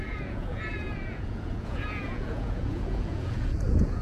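Three short, high, wavering cries in the first half, over a steady street background, with a sharp knock at the very end.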